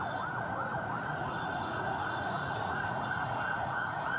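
Ambulance siren sounding in a fast, repeating up-and-down wail of about three sweeps a second. It cuts off abruptly near the end.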